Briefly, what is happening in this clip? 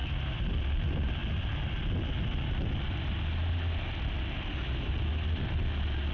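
Heavy diesel engines of an O&K RH120-C hydraulic mining shovel and a Caterpillar 777F haul truck working together, a loud steady low rumble with no pauses.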